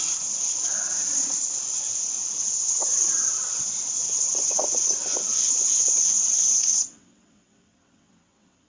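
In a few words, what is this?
insects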